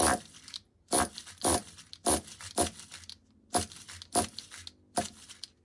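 Nitro RC car glow engine being pull-started, about eight quick yanks of the starter cord in a row. Each pull gives a short rasping burst as the engine turns over and sounds close to firing. The engine has not run for about 14 years and is on 14-year-old fuel.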